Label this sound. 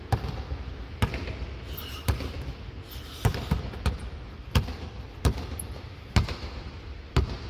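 basketball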